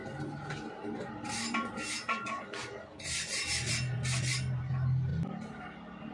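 Welding electrode rod scraped across a steel plate and weld bead: three short scrapes, about one and a half seconds in and then twice more near the middle.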